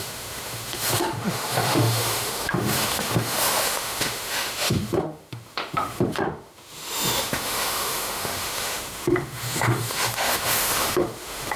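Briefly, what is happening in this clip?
Hardwood boards being set down on a wooden workbench top and pushed against wooden bench dogs: a run of irregular wooden knocks and clacks, with rubbing and sliding between them.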